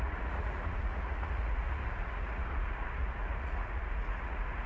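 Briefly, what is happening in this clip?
A car driving slowly along a city street: a steady low rumble of road and engine noise with tyre hiss, without distinct events.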